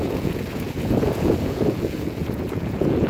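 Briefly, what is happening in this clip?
Wind buffeting the microphone over the rolling of a Kickbike Cross Max kick scooter's knobby tyres on a dirt road, with scattered small clicks and rattles.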